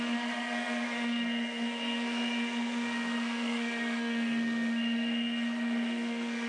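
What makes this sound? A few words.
electric sander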